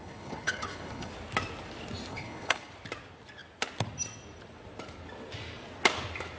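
Badminton rackets striking the shuttlecock during a fast doubles rally: about half a dozen sharp cracks at irregular spacing, the loudest about five and a half seconds in.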